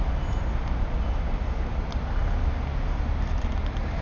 Soundscapes > Urban
Warsaw-East International Railway Station - North side - Main city bus terminal.
Tascam DR680 Mk2 and two Audio-Technica U851
Traffic, Transport, Bus, Street